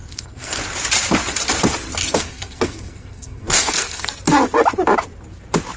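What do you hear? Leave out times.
Machete hacking at dry nipa palm fronds and stalk debris: sharp chopping strikes at irregular intervals, with crackling and rustling of dry leaves as they are cut and pulled away.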